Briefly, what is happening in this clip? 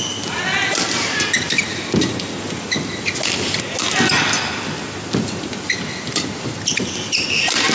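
Badminton rally: sharp racket strikes on the shuttlecock, coming at irregular intervals, mixed with short high squeaks of players' shoes on the court.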